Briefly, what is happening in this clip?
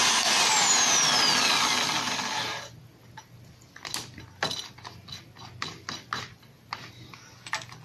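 Electric drill in a jig spinning a golf club ferrule on a mandrel, running steadily while sandpaper is held against it to shape the ferrule round.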